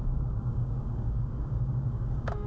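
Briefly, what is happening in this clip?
Steady low road and engine rumble inside a 2020 Renault Clio's cabin as it drives along a wet road.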